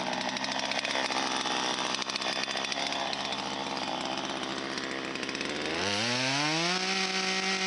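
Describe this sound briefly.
Chainsaw cutting into the base of a standing hardwood tree to fell it, running at high revs. Several times the revs drop away and climb back up.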